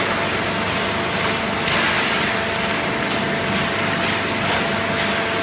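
Steady machinery noise from an automatic horizontal baling line: the feed conveyor and baler running, with a faint steady hum and several brief swells of hiss.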